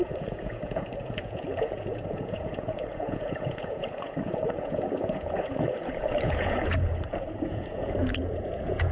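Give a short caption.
Muffled underwater ambience through a camera housing.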